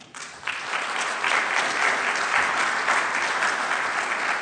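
Audience applauding: the clapping starts a moment in, quickly swells to a full, steady level, and begins to die down near the end.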